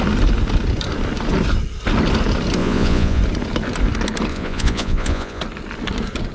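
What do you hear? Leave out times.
Mountain bike riding fast down a dirt jump line.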